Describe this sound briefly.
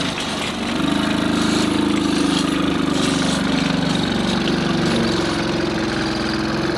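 Small engine of a kids' garden-size tractor running steadily under load as it pulls a homemade plow through dirt.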